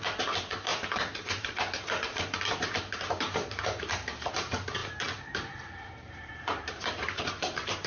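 A deck of oracle cards being shuffled by hand: a quick run of light card-on-card clicks and slaps, several a second, pausing briefly about three-quarters of the way through before starting again.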